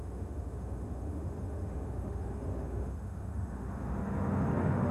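Low, steady road rumble of a moving car heard from inside the cabin; about four seconds in it gives way to the louder, fuller sound of the car driving along the road, engine and tyres.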